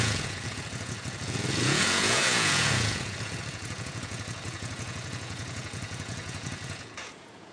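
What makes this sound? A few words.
motorcycle exhaust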